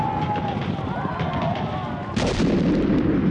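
Battle sounds: scattered gunfire crackling, then about two and a half seconds in a sudden loud explosion, followed by about a second of rumble.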